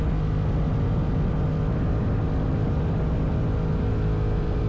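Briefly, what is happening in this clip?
Honda NT1100 motorcycle at high speed (around 180 km/h): a steady rush of wind noise, with the parallel-twin engine running underneath.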